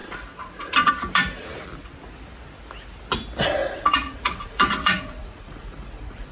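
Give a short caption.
Metal clinking and clicking from a homemade cylinder-liner puller being worked on the threaded rod, drawing a tight liner out of a Case 188D diesel block: the liner is stuck hard and needs more force than the others.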